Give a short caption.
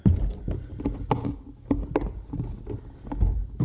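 A large cardboard game box being forced open by hand: irregular knocks, clicks and scrapes of cardboard as the tight lid is worked loose.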